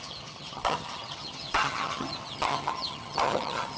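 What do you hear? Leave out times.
Bamboo poles being split lengthwise with a machete-like blade. Many sharp knocks of the blade striking the wood, with several longer bursts of crackling and splintering as the bamboo splits.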